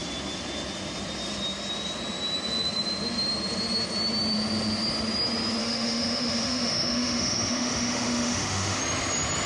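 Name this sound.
jet turbine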